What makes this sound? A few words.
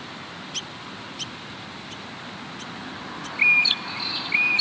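bird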